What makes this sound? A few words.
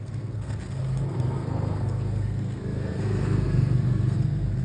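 plastic wrap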